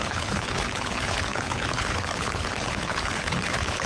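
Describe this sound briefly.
Steady rain falling on the street: a dense, even hiss of drops with scattered sharper ticks.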